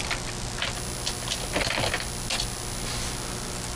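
Computer keyboard key presses: a few faint, scattered clicks, the loudest about two and a half seconds in, as code is copied and pasted.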